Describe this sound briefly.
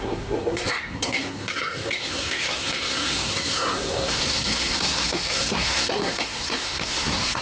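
Fried rice frying in a wok over a gas burner.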